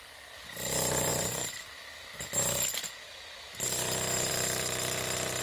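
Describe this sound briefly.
Bosch GSH 11E electric demolition hammer chiselling into a concrete driveway slab.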